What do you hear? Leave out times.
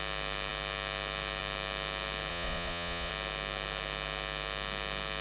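Steady electrical mains hum with a buzz: an unchanging low drone with a dense row of overtones reaching high up. The uploader blames this noise on interference from the inverter-powered lighting.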